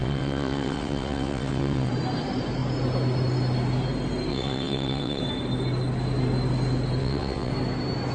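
Beijing Subway Line 5 train rolling slowly along the platform behind the screen doors: a steady rumble with a low hum that comes and goes, and faint high wheel squeal in the middle.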